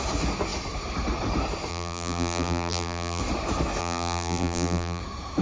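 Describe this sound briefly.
SBB RABDe 502 FV-Dosto double-deck electric train running through the station.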